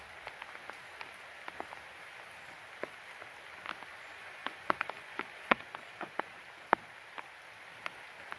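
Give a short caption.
Steady heavy rain falling on creek water, an even hiss with sharp ticks of single drops landing close by at irregular moments.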